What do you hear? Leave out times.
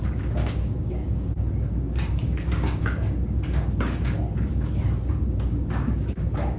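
A dog's feet tapping and padding irregularly as it steps slowly through PVC cavaletti poles on foam mats. A steady low hum runs underneath.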